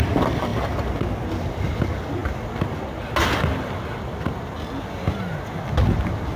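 Scattered sharp knocks and clacks of scooter and bike hardware on a skatepark ramp, about eight in all, with the loudest about three seconds in, over a steady low rumble.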